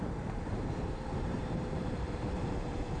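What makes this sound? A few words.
motorcycle engine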